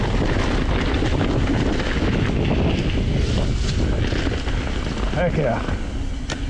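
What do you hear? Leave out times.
Full-suspension mountain bike descending a dirt singletrack: a steady rush of wind on the microphone over tyres rolling through dirt and dry leaves, with the bike clattering and knocking over bumps throughout.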